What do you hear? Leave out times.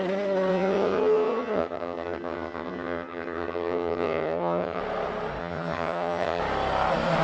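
Toyota Yaris hybrid WRC rally cars, with turbocharged 1.6-litre four-cylinder engines, accelerating hard past in several separate passes. The engine note climbs in pitch and drops back on each gear change, loudest as each car goes by.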